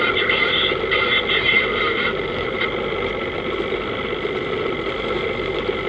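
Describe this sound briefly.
Powerboat engine running steadily, heard from on board.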